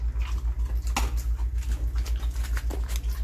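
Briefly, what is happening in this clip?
A dog eating dry food from an automatic pet feeder's tray.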